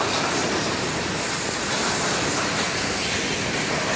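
Freight train boxcars rolling through a road crossing: a steady, even noise of steel wheels running on the rails.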